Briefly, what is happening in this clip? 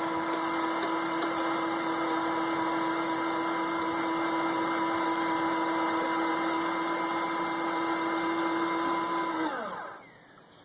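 Electric screwdriver motor turning a 3/8-inch threaded rod that slides the chicken coop's door open.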